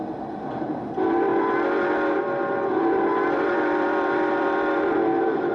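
Onboard sound system of a Lionel Southern Pacific AC-9 2-8-8-4 O-gauge model steam locomotive blowing its steam whistle: a chord of several steady tones that starts about a second in and is held for about four seconds, after a steady hiss.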